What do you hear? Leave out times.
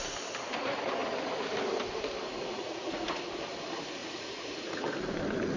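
Miniature 5-inch gauge live-steam locomotive hissing steam.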